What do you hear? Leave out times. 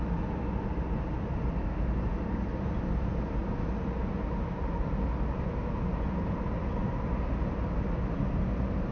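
Sapporo Municipal Subway Tōhō Line train running at a steady speed through the tunnel, heard from inside the car: an even rumble from the rubber-tyred wheels with a faint steady whine over it.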